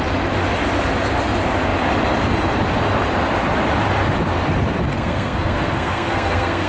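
CSX diesel freight locomotives running past with a steady, loud, deep engine hum mixed with rolling rail noise.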